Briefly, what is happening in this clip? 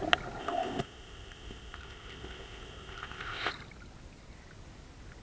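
Muffled underwater noise picked up through an action camera's waterproof housing, with rumbling and scattered clicks and knocks as it moves through the water.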